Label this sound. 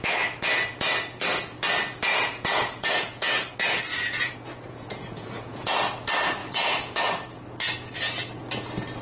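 hammer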